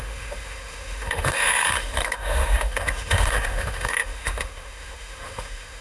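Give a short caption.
Wind rumbling on the microphone and water rushing and splashing along the hull of a Javelin sailing dinghy moving fast, surging up and down in gusts of spray.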